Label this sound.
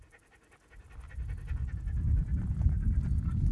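panting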